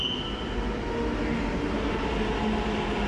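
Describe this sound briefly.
Hyderabad Metro train pulling into the platform with a steady rumble of wheels on the rails. Its motor whine falls slowly in pitch as the train brakes.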